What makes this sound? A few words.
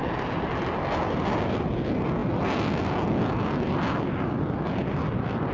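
roar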